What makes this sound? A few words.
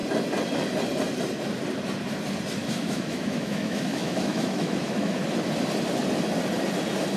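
freight train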